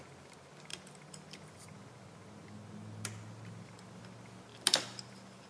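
Light scattered clicks of a precision screwdriver working small screws out of an opened iPhone 11, with a sharper double click about four and a half seconds in. A low steady hum runs underneath.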